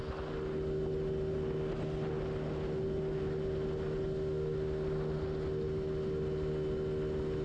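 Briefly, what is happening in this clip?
A 49cc GY6 four-stroke single-cylinder scooter engine running flat out at a steady pitch, held at its 36 mph top speed on the stock variator with an upgraded clutch.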